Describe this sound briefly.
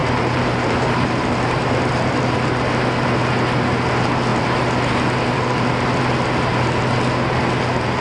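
Combine harvester running as it harvests corn: a loud, steady machine drone with several constant hums, picked up by a camera mounted on the machine.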